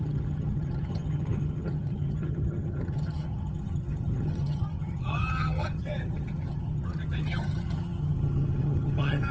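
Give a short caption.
Twin-turbo LS V8 of a drag-prepped Camaro running at low speed, heard from inside the caged cabin as a steady low drone.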